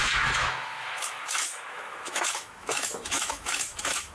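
Report of a Pedersoli 1886 lever-action rifle in .45-70 Government dying away as it opens, then a run of sharp metallic clicks and clacks as the lever is worked to cycle the action for the next shot.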